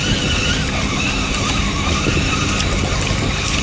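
Spinning reel being wound as a small perch hooked on a jig is reeled in, over a low steady rumble and faint water sounds.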